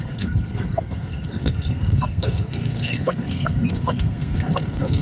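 Grey francolin foraging in dry straw: light rustling and pecking ticks, with many faint, short squeaky chirps.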